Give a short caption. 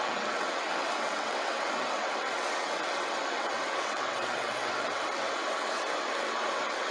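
A faint click.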